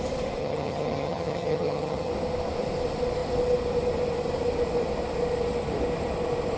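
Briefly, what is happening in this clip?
Tokyu 5050 series subway train running at steady speed through a tunnel, heard from inside the car. A constant rumble of wheels and running gear carries a steady whine that holds its pitch throughout.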